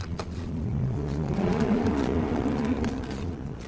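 A motor vehicle's engine rising in pitch as it speeds up, loudest in the middle, then easing off.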